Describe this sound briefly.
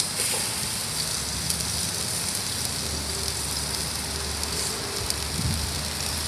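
Bone-in ribeye steak sizzling on a grill grate over hot charcoal: a steady hiss with a few sharp pops and crackles.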